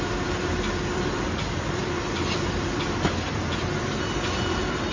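Automatic spray-painting machine running: a steady mechanical rumble with a constant hum, light scattered ticks, and one sharp click a little past halfway.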